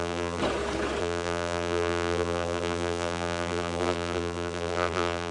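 Doosan 225LC tracked excavator's diesel engine running under work, with a steady, slightly wavering whine over a low hum. Several sharp knocks as the grapple handles the logs.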